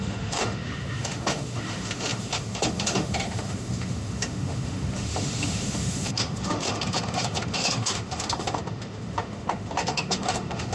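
Sharp clicks and knocks as a rubber air hose is worked loose and pulled off its metal fitting on a truck's exhaust brake chamber, over a steady low engine hum.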